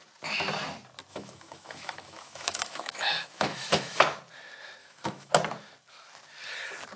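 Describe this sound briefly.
Rummaging through a leather suitcase: irregular knocks and thunks of objects being handled and set down, with short bursts of rustling from bags and fabric.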